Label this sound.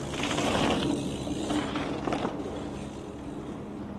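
bicycle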